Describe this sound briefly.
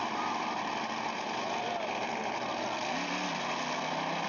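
Monster truck engines running loud.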